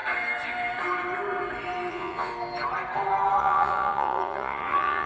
睿友學校, Jinsha Township - Small Square
Small village, Election propaganda vehicles, Dogs barking, Chicken sounds
Zoom H2n MS +XY